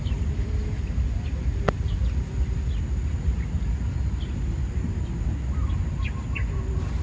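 Outdoor ambience with a steady low rumble and scattered short, high bird chirps. A single sharp click comes about two seconds in.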